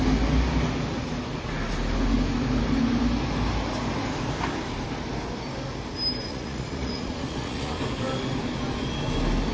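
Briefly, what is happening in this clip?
MAN TGS 26.320 garbage truck's Euro 5 six-cylinder diesel engine running as the truck manoeuvres.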